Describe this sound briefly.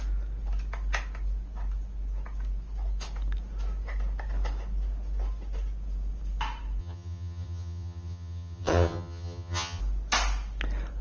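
Screwdriver working the screws of a ceiling fan's blade bracket: scattered small metal clicks and taps.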